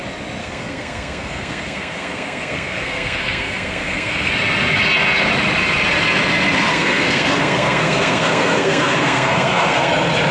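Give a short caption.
Airbus A321-231's twin IAE V2500 turbofan jet engines at takeoff thrust.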